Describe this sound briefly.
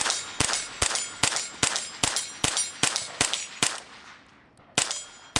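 Suppressed .22 LR CZ Scorpion firing semi-automatic.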